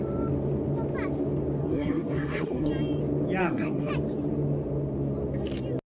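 A 4x4 vehicle's engine and drivetrain running steadily as it drives, heard from inside the cabin as a loud, even drone. Children's voices rise and fall over it.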